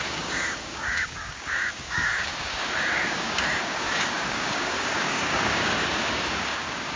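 Crows cawing over and over, about two caws a second, for the first half or so, over a steady background rush.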